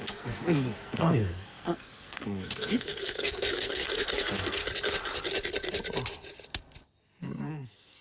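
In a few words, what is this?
cricket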